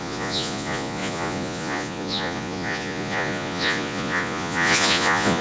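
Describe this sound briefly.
Piko G-scale garden railway train running over the track.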